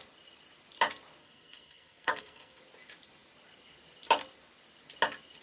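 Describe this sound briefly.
Utility knife cutting plastic window frames off a model kit's sprue.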